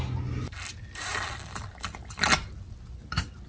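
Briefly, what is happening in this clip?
Glass Pyrex watch glass being handled in a plastic tub of water.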